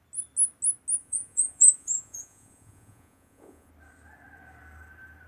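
A quick run of about eight very high-pitched chirps, about four a second, each note and the whole run falling slightly in pitch.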